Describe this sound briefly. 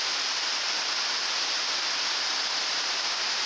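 Rain falling on a sheet-metal canopy roof: a dense, even hiss that holds steady without a break.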